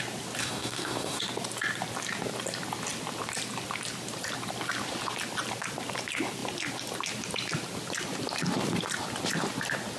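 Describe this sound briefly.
Boston terrier chewing a walnut and smacking her lips.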